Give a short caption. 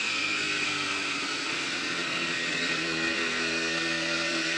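Motorcycle engine running and revving, its pitch rising and falling.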